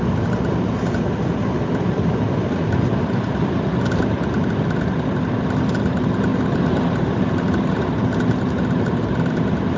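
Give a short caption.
Steady road and engine noise heard from inside a moving car's cabin.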